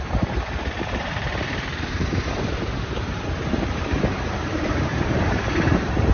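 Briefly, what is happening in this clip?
Wind buffeting the microphone while riding in a moving vehicle, with the vehicle's engine and road noise rumbling underneath.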